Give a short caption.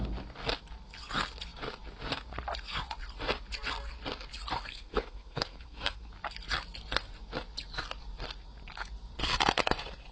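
Close-up crunching as a person bites into and chews frozen blocks of compressed shaved ice, a dense run of crackling crunches.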